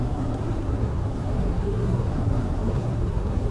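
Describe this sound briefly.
2006 Ducati Monster 620's air-cooled V-twin engine running steadily at an even cruising speed, with a constant rush of wind noise over it.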